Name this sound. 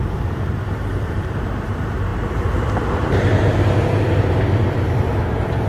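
traffic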